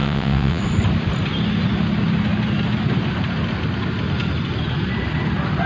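Steady wind rumbling on the microphone, with a few faint high chirps about half a second in.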